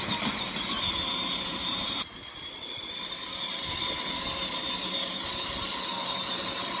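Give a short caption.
Child's battery-powered ride-on Nissan GT-R toy car driving, its electric motor and gearbox giving a steady high whine over the rolling of its wheels on asphalt.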